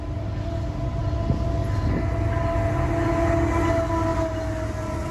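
Union Pacific diesel-electric freight locomotives approaching and passing close, engine rumble and wheel noise growing louder, with a steady high tone held over it.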